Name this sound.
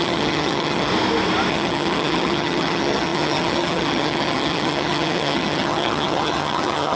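aircraft hum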